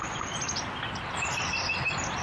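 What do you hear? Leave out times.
Birds chirping and singing over a faint outdoor hiss.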